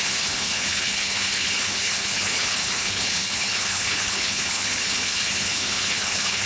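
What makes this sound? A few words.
steam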